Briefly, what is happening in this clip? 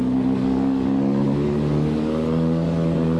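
2005 Honda CBR600's inline-four engine running through a Yoshimura RS-5 carbon-fibre slip-on exhaust. It idles.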